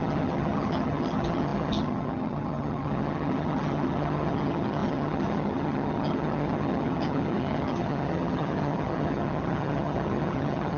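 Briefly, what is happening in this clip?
Airbus A340-300 cabin noise in cruise: a steady rush of engine and airflow noise, with small clicks and clinks now and then.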